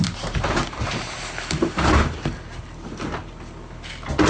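Kitchen handling noises: a few scattered knocks and thumps over a quiet room. The loudest come about two seconds in and just before the end.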